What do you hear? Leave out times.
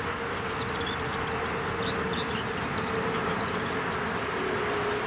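Outdoor ambience. A flying insect buzzes in a steady low hum.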